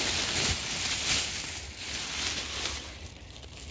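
Plastic shopping bag crinkling and rustling as yarn cakes are tipped out of it, dying down about three seconds in.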